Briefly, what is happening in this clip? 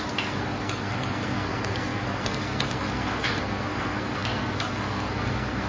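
Scattered light metallic clinks and taps as the metal tubes of a laundry rack frame are handled and fitted together, over a steady low fan hum.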